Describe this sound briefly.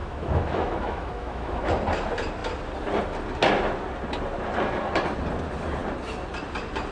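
Hydraulic excavators loading rock into steel dump-truck beds: diesel engines running steadily under irregular clattering and banging of broken rock falling and knocking against steel.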